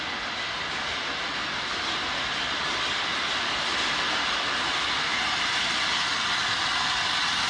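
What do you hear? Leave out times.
LNER A3 Pacific steam locomotive Flying Scotsman coasting into a platform with its train, its noise growing steadily louder to a peak as the engine draws level.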